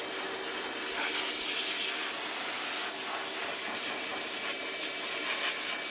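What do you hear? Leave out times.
Dog-grooming power dryer blowing air through its hose: a loud, steady rushing with a constant high whine.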